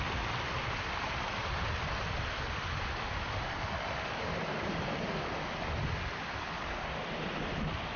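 Wind buffeting the microphone in uneven gusts, over the steady rush of flowing trout-stream water.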